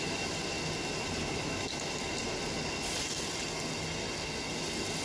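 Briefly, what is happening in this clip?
Tom yum broth at a hard rolling boil in a pot: a steady, dense bubbling rumble.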